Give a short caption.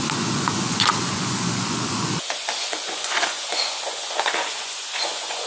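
Steady low hiss with two sharp clicks.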